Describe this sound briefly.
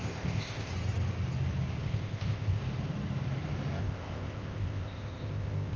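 A steady low rumble of running vehicle engines, continuing without a break.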